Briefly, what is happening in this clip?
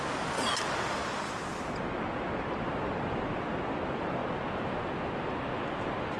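Steady noise of surf breaking on a sandy beach, mixed with wind on the microphone.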